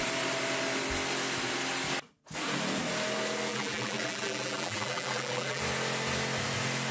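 Electric drill running steadily with a motor whine. It cuts out abruptly for a moment about one and a half seconds in, then runs on.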